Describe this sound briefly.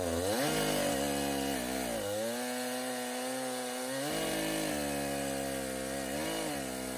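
ECHO Timber Wolf CS-590 two-stroke chainsaw idling.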